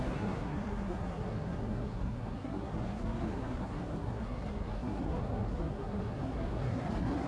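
Sea swell washing and breaking against a rocky shoreline, a steady rush of surf with wind buffeting the microphone.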